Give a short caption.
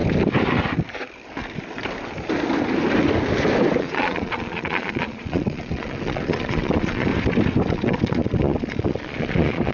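Mountain bike riding fast down a gravel trail: tyres crunching over gravel, the bike rattling over bumps and wind buffeting the microphone.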